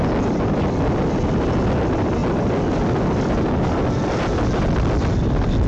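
Steady, loud wind buffeting the microphone on a moving wooden outrigger boat, mixed with the rush of water along the hull and outrigger.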